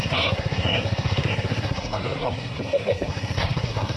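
A steady, low engine rumble with a fast, even pulse, with voices talking over it.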